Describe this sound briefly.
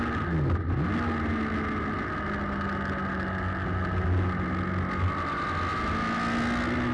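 Suzuki Hayabusa four-cylinder motorcycle engine with an Akrapovic exhaust, run hard in a race car on track, its pitch slowly rising and falling through the corners.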